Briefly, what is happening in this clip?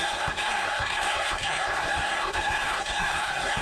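Honda CB750 four-cylinder engine cranking steadily on its electric starter, with irregular low thumps of some cylinders firing but the engine not catching.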